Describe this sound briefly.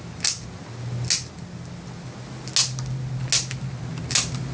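Plier-style dog nail clippers snapping through a Maltipoo's long toenails.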